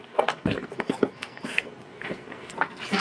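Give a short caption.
Handling noise of a sewn fabric-and-vinyl zippered bag being turned right side out: irregular rustling and crinkling of the stiff material, with light clicks and jingles from the metal zipper pulls.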